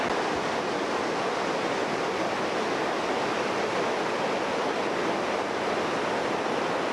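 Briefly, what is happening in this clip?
River water pouring over a weir: a loud, steady rush of white water.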